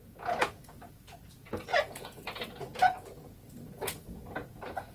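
Manual die-cutting machine being hand-cranked, its rollers drawing a metal plate sandwich through: a quiet run of irregular clicks and creaks from the crank and plates, one or two a second.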